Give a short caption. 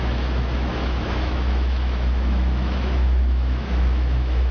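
Johnson 40 outboard motor on a small dory running steadily, with water sloshing around the hull and wind noise on the microphone.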